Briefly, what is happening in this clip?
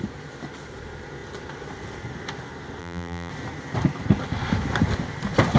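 Jeep Wrangler Rubicon engine running at low revs as the two-door crawls over creek-bed boulders.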